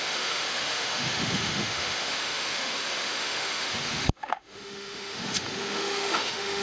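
Steady rushing cockpit noise of an airliner rolling out on the runway after landing, decelerating through about 60 knots. About four seconds in there is a sharp click and a brief dropout, after which a steady low tone joins the rush.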